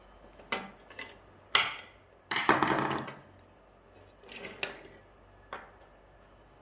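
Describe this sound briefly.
Hard plastic parts of a BV20 note acceptor being pried apart and handled: scattered clicks and clacks.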